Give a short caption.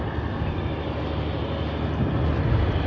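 Diesel locomotive pushing the Soyuz rocket's rail transporter: a steady low engine rumble.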